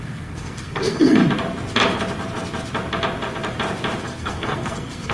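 Paintbrush scrubbing and dabbing acrylic paint onto a painting surface: quick, dry, scratchy strokes, several a second, from about one and a half seconds in. About half a second in comes a brief low sound that falls in pitch.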